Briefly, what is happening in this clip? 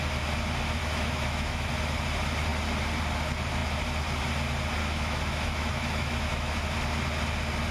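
Single-engine propeller plane in flight: a steady engine and propeller drone mixed with wind rushing over the wing-strut-mounted microphone.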